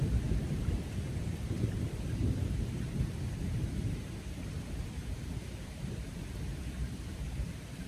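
A low rumble of thunder slowly dying away over steady falling rain.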